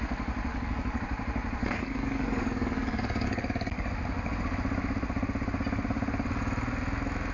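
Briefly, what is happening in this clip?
Yamaha XT660X's single-cylinder four-stroke engine and exhaust running as the bike is ridden, heard from the rider's helmet camera.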